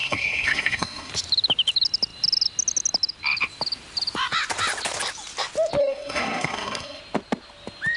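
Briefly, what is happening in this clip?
A chorus of animal calls: rapid strings of high chirps like birdsong over lower, short calls that rise and fall in pitch, many overlapping.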